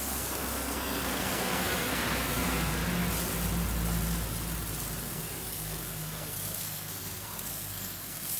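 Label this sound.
truck engine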